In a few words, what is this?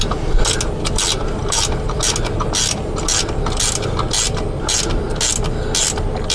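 ratchet wrench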